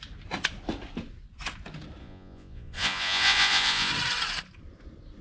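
Cordless DeWalt driver running for about a second and a half, starting about two and a half seconds in, as it backs out a screw from the cover plate over the engine's spark plugs. Its motor pitch rises slightly. Before it there are a few light clicks and knocks of tool handling.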